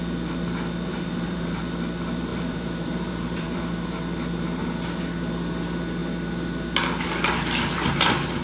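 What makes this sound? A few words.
clinking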